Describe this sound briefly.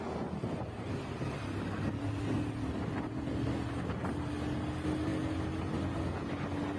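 Bajaj Pulsar 220F's single-cylinder engine running under way.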